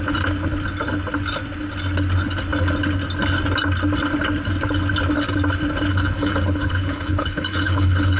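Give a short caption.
Steady running noise of a Massey Ferguson 7485 tractor working a Lemken plough and Vario Pack press through the soil.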